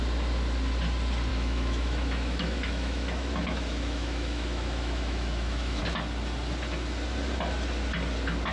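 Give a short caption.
Hitachi ZX110MF excavator's diesel engine running steadily.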